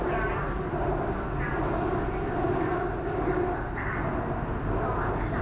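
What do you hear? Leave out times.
BTS Skytrain carriage running along the elevated track, heard from inside the car: a steady rumble of wheels and traction motors with no break or stop.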